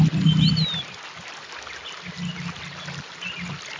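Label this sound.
hum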